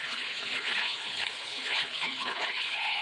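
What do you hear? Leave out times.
Chicken pieces sizzling in curry in an aluminium pot, stirred with a metal ladle that scrapes and clicks against the pot.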